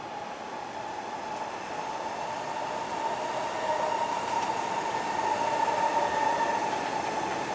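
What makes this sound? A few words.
metro train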